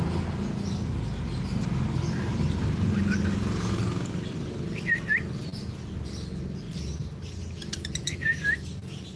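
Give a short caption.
Lovebirds giving short, sharp chirps.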